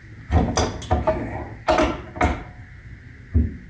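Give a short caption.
Irregular metallic clicks and clanks, about half a dozen, some with a short ring, as a tie rod is turned to thread it onto a new tie rod end clamped in a vise. The threads are still stiff.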